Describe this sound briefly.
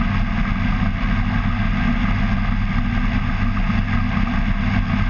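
Flexwing microlight trike's engine and pusher propeller running steadily in flight, a constant drone that holds one pitch throughout.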